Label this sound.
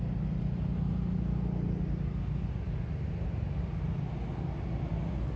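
vehicle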